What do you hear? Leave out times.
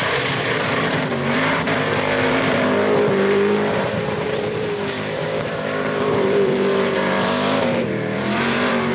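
Supercharged, alcohol-injected engine of a Holden Gemini held at high revs through a burnout, the revs wavering up and down continually, over the loud noise of the spinning rear tyres.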